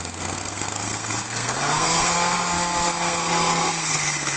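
Small Komatsu Zenoah 23 cc two-stroke brush cutter engine running. About one and a half seconds in its speed rises and then holds steady at the higher speed.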